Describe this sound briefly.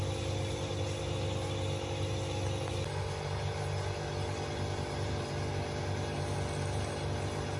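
Steady low hum of an aquarium pump.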